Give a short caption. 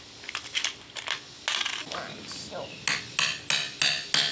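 Small hammer striking a steel rivet setter to set rivets through a leather sheath on a wooden block.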